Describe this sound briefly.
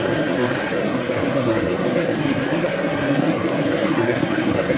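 Pet grooming dryer running steadily: a loud, even rush of blown air with motor hum, used to blow-dry a puppy's coat while it is brushed.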